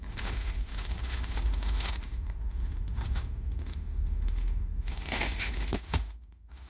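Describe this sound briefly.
Clear plastic packaging around folded PVC tablecloths crinkling and rustling as the packages are handled, in irregular bursts of rubbing, with a couple of sharp clicks.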